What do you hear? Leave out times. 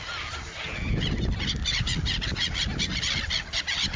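A large flock of black-headed gulls calling non-stop, many overlapping high cries.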